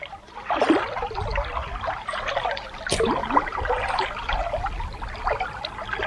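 Shallow river current trickling and burbling, louder from about half a second in, with a single sharp click about three seconds in.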